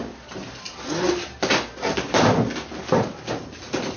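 A cardboard shipping box being torn open: packing tape ripped off and the flaps pulled back, heard as a series of short rips and rustles.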